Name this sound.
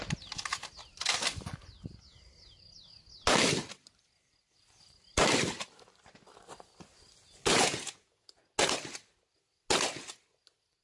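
shotgun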